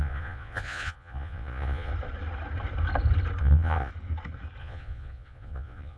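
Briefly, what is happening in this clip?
Hollow rumbling and irregular muffled thuds of an overturned canoe being carried along a portage trail, picked up inside the hull as it jostles on the carrier's shoulders with each step.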